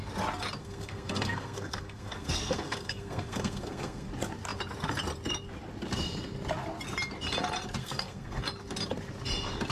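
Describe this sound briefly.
Reverse vending machines taking in empty drink containers: a steady motor hum with whirring, ratcheting mechanisms, and many clunks as glass bottles, cans and plastic bottles are fed in one after another, with glass bottles clinking and clattering.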